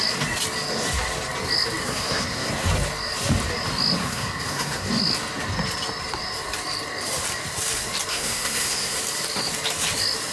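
Night insects calling: a short high chirp repeating about once a second over faint steady tones, with a couple of soft low thumps about three seconds in.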